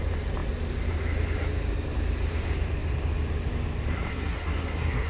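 Steady low rumble of road traffic queued at a level crossing with the barriers lowered, with faint short high chirps here and there.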